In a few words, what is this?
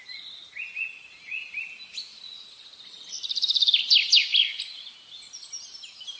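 bird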